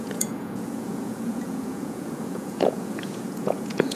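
Soft, quiet mouth sounds of someone sipping a drink from a glass and swallowing, with a small click about half a second in and a few faint wet smacks near the end, where a short "mm" is murmured.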